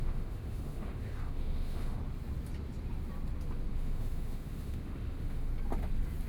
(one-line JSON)
{"title": "South Xizang Road, Shanghai - Line 8(Shanghai Metro)", "date": "2013-12-01 13:04:00", "description": "from Laoximen Station to South Xizang Road Station, Binaural recordings, Zoom H6+ Soundman OKM II", "latitude": "31.21", "longitude": "121.48", "altitude": "11", "timezone": "Asia/Shanghai"}